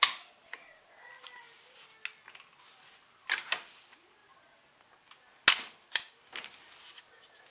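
Sharp metal clicks and clacks of an AR-15 being closed up: the bolt carrier group and charging handle seated in the upper receiver, the upper shut onto the lower receiver and the rear takedown pin pushed home. About half a dozen separate clacks, the loudest about three and a half and five and a half seconds in.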